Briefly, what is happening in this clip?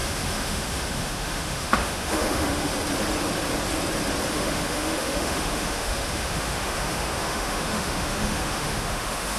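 Automatic rollover car wash gantry at work: a steady rush of water spray and machine noise.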